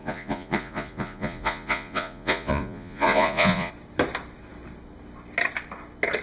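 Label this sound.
utensils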